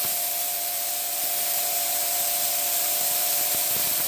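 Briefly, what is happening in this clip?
Pressure washer running with a steady whine over the hiss of its water jet spraying a tiled floor.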